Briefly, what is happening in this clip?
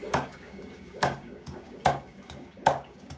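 Cleaver and knife working a large fish on a wooden chopping block: scattered sharp knocks of the blade on the block.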